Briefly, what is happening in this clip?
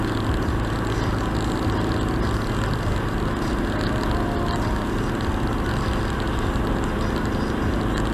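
Inside a car cruising at expressway speed: a steady drone of engine and tyre noise on the road.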